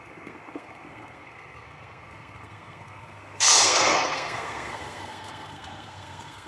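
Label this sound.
pistol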